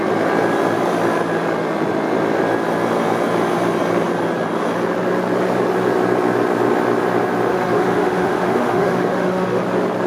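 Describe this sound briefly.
Paramotor engine and propeller running steadily in flight.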